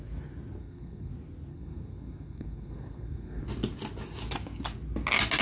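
Small dice rattled in a hand near the end, a short burst of rapid clicks that comes just before they are rolled onto a table top; before that only faint handling noise.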